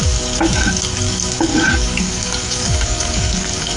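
Chopped onion sizzling and crackling in hot sunflower oil in a frying pan. About half a second and one and a half seconds in there are sharp knocks from a knife scraping the last onion pieces off a wooden cutting board.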